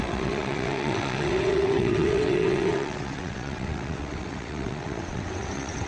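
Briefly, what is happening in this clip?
Road traffic.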